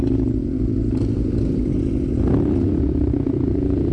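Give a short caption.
Husqvarna Nuda 900R's parallel-twin engine running through an aftermarket full exhaust at low road speed, a steady throb.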